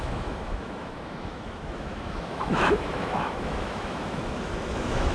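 Surf breaking and washing against a rocky shoreline, with wind buffeting the microphone. A short rising sound stands out briefly about halfway through.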